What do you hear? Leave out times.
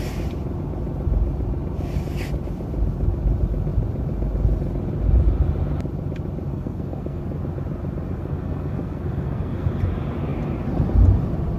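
Car interior noise while driving slowly in traffic: a steady low engine and tyre rumble.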